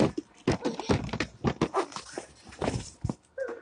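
A young child whimpering and fussing, over sharp clicks and knocks of plastic toys being handled close to the microphone.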